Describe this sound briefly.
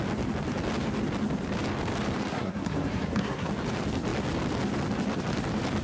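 LMS Black Five 4-6-0 steam locomotive no. 45379 working a train, heard at close range from the coach coupled behind it. A steady din of the engine and wheels on rail, with wind buffeting the microphone.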